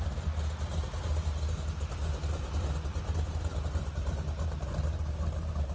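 Supercharged V8 in a rat-rod pickup, with a chrome blower on top and open exhaust stacks, running at a steady low idle as the truck creeps past. The exhaust has a deep, rapidly pulsing rumble.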